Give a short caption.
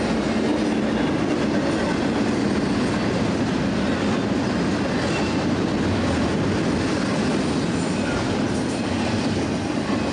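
Double-stack intermodal container well cars of a freight train rolling steadily past, a loud continuous rumble and clatter of steel wheels on rail.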